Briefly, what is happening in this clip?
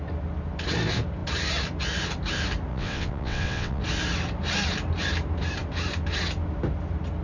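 Cordless drill-driver driving wood screws into plywood in short stop-start bursts.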